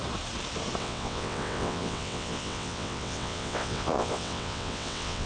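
Bacon sizzling faintly and steadily on a preheated stone grilling slab as the raw pieces are laid on it, with a couple of soft taps as more pieces are set down about four seconds in.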